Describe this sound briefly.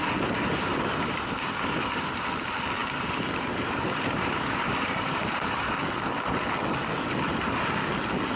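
Mountain bike rolling down a gravel flow trail: a steady rush of tyre and wind noise on the action-camera microphone.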